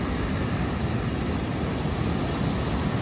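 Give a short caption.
Pacific Ocean surf breaking and washing up a sandy beach.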